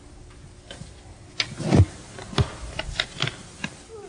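Handling noise on a handheld microphone: a run of sharp clicks and knocks starting about one and a half seconds in, the loudest a low bump about two seconds in.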